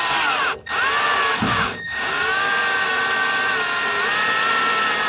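Cordless drill/driver running screws into an aircraft's tail beacon mount, its motor whine rising and falling in pitch. Two short runs, then a longer run from about one and a half seconds in, snugging the screws partway before final tightening.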